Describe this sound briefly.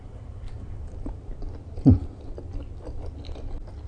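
Close-up sounds of a person biting into and chewing an A&W coney dog (sausage in a soft bun with coney sauce and mozzarella): wet mouth sounds and many small clicks.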